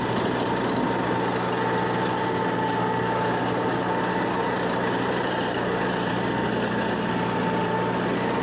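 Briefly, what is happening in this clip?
Falke vertical feed mixer wagon running, its tub mixing hay and silage, with the tractor engine that drives it running steadily. It is an unbroken mechanical hum.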